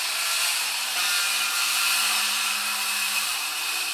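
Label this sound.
circular saw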